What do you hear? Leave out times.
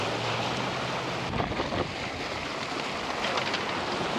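Ocean waves washing against the jetty rocks, with wind buffeting the microphone.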